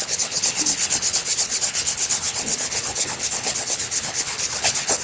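A water-pump part rubbed by hand on sandpaper in quick, even back-and-forth strokes, sanding its face clean and flat. The strokes stop right at the end.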